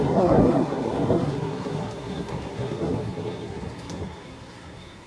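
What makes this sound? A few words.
rumble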